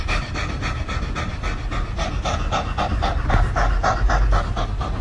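Domestic cat panting with its mouth open and tongue out: a quick, even rhythm of about four breaths a second.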